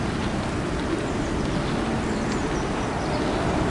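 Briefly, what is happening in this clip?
Small birds chirping in short, high, falling notes over a steady low rumble of bicycle tyres rolling on a tarmac path.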